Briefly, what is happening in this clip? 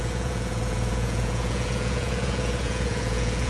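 Small engine of a pump running steadily, draining a pond.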